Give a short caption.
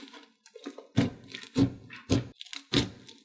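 Hands squishing, folding and stretching a slushy, clicky slime mixed with instant snow, making irregular crunchy crackles, clicks and squelches.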